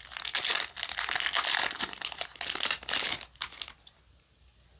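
Foil wrapper of a Yu-Gi-Oh! booster pack crinkling and tearing as it is opened by hand and the cards are pulled out. The crinkling stops abruptly about four seconds in.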